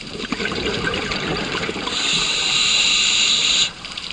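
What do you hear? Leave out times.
Scuba diver breathing underwater through a regulator.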